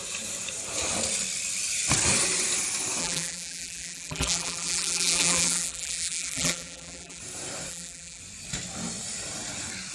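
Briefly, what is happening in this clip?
Bikes rolling over a dirt trail: tyres crunching and a rush of wind that swells and fades, with rattles and clicks from the bike.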